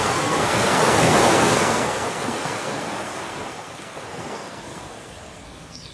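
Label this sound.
ocean waves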